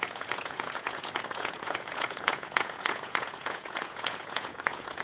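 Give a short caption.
Audience applauding.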